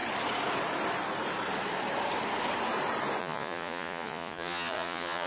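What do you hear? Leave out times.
Road traffic passing close by, a pickup truck among it: a steady rush of tyre and engine noise.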